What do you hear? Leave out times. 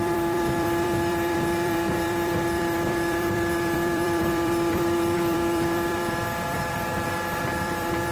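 Printing press impression cylinder turning under power: a steady machine hum made of several held tones.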